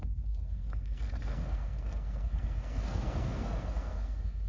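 Small waves breaking and washing up the beach, one wash of surf swelling to a peak about three seconds in and then fading, over a steady rumble of wind buffeting the microphone.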